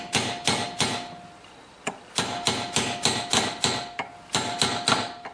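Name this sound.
hammer and punch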